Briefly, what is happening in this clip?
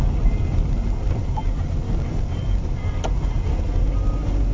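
Steady low rumble of a car's engine and tyres on the road, heard from inside the cabin by a dashboard camera, with a few faint ticks.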